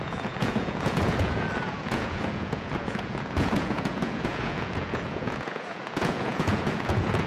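Aerial fireworks going off in quick succession: a dense run of bangs and crackles with no break.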